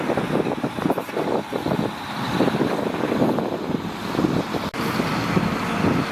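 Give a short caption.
Heavy dump trucks' diesel engines running as the trucks move and idle.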